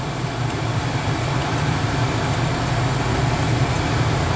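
Steady low drone inside the cabin of a 1976 Cadillac Seville while driving: its V8 engine running, with road noise.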